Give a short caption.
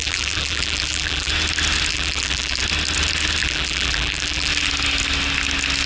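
A vehicle engine running steadily while driving through snow.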